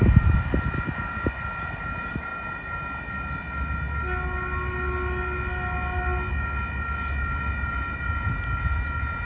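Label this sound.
crossing bell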